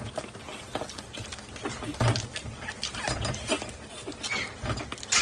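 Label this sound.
puppy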